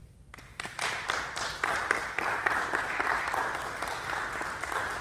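Audience applauding: a quick start about half a second in, a steady patter of many hands, easing slightly near the end.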